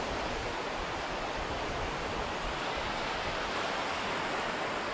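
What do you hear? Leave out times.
Gentle sea surf: small waves breaking and washing up a sandy beach as a steady rushing wash.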